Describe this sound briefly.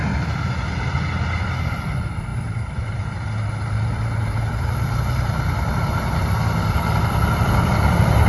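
Diesel engine of an International LT tractor-trailer approaching, its note rising and dropping several times as it pulls up through the gears.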